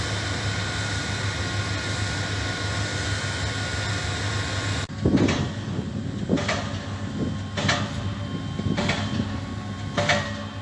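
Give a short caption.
Heavy diesel construction machinery, piling and drilling rigs, running steadily.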